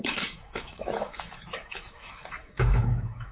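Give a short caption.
A person drinking from a water bottle: faint gulps and small bottle clicks.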